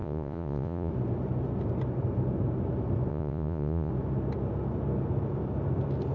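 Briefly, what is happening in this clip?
Steady road and engine noise of a moving car, heard from inside the cabin.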